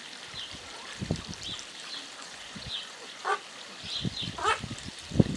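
Hooded mergansers on the water during courtship display, with three short, rising, pulsed calls in the second half, typical of displaying drakes. Faint high chirps run underneath, and several low thumps come through, the loudest near the end.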